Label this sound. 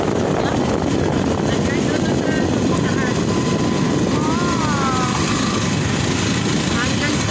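motorcycle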